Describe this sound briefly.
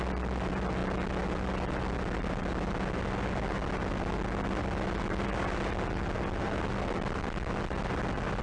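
1930 Ford Model A four-cylinder flathead engine running steadily at road speed, heard loud from inside the cab while driving, on a newly fitted FSI distributor.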